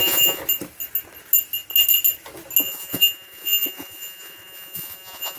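A small bell jingling in quick, irregular shakes, with a few soft knocks among them. Near the end one ring hangs on and slowly dies away.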